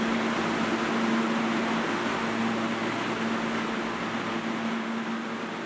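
New York City subway train pulling away down the tunnel, its running noise slowly fading as it recedes, over a steady hum.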